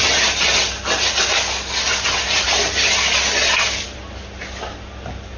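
A buttered paper wrapper being rubbed around the inside of a metal bundt pan to grease it: a dry, scratchy rubbing in many quick strokes that stops about four seconds in.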